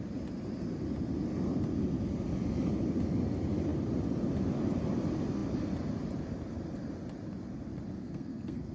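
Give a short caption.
Ocean surf breaking on the beach: a steady rushing noise that swells and eases slowly as the waves come in.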